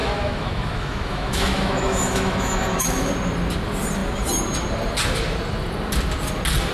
Ln., Sec., Guangfu Rd., East Dist., Hsinchu City - School classrooms
in the School classrooms, In the past was the old community building, Currently changed to school classrooms, traffic sound, Binaural recordings, Sony PCM D100+ Soundman OKM II